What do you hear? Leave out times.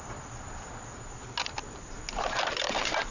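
Steady high-pitched insect drone.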